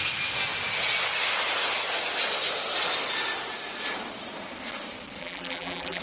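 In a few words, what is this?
jet airliner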